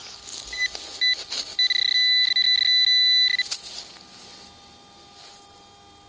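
Handheld metal-detecting pinpointer probe sounding its alarm tone: two short beeps, then a steady beep for about two seconds as it finds a metal target in the dug hole. Soft rustling of dry grass and soil comes before it.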